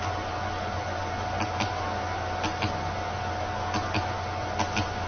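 Computer mouse button clicked repeatedly, about once a second, each click a quick press-and-release pair, starting about one and a half seconds in. This is the on-screen zoom button being clicked to change the page's magnification. A faint steady hum sits underneath.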